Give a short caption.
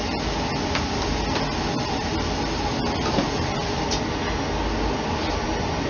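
Car assembly-plant noise: a steady mechanical hum.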